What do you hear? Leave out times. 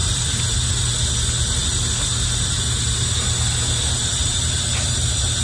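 Steady low hum and hiss of background room noise.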